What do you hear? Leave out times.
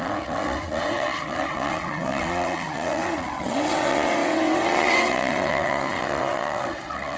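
An American rear-wheel-drive sedan doing donuts: the engine is held at high revs that rise and fall over and over while the rear tyres screech and spin on the asphalt without a break.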